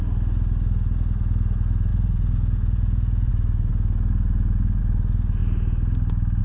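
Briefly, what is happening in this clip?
BMW R1250 GS Adventure's boxer-twin engine running steadily at low revs as the motorcycle rolls slowly, with a few faint clicks.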